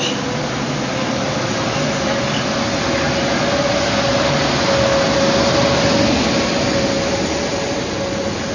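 EP09 electric locomotive and its passenger coaches rolling past along the platform: a steady rumble with a thin whine that rises slightly and grows loudest as the locomotive goes by, then eases as the coaches follow.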